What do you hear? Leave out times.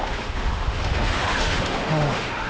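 Shallow seawater sloshing and splashing around legs and feet as people wade ashore onto sand, over a low steady rumble.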